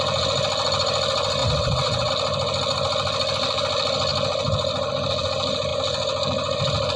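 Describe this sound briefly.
Power tiller's single-cylinder diesel engine running under load while it churns a flooded paddy field with cage wheels and a rotavator.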